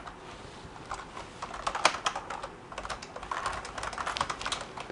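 Typing on a computer keyboard: a run of irregularly spaced key clicks as a short line of text is typed.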